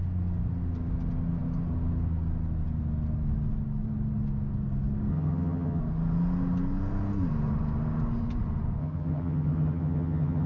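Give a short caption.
Maserati MC20 Cielo's Nettuno twin-turbo V6 heard from the driver's seat, driving through the gears.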